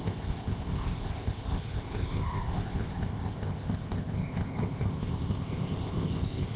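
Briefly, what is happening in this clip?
A motor engine running steadily.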